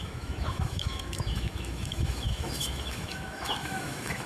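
Birds chirping: short, high, falling chirps repeating throughout, with one sharp click about a second in and a few softer taps.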